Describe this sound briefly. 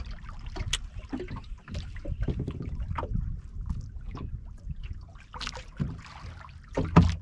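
Water slapping against the hull of a small drifting outrigger boat, with wind buffeting the microphone and scattered sharp knocks and clicks.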